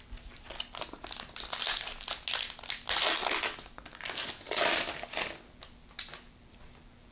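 Foil wrapper of a basketball trading-card pack crinkling as it is torn open and handled, in irregular rustles, loudest about two and a half and four and a half seconds in.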